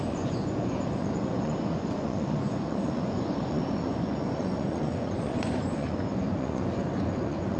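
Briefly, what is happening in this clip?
Steady outdoor background noise, strongest low down.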